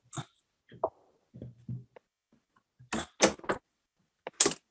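A few short clicks, knocks and rustles, handling noise from a phone filming at a window and its curtain, bunched up near the end.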